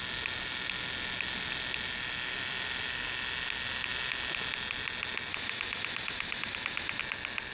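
Sharp, evenly spaced clicks over a steady hiss, about two a second. After a short pause they start again and quicken to about five a second.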